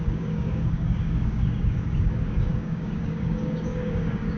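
Outdoor ambience: several faint, short bird chirps over a steady low rumble and a faint hum.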